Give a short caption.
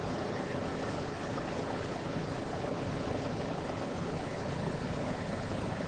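Helicopter engine and rotors heard from inside the cabin in flight: a loud, steady drone with a few steady whining tones running through it.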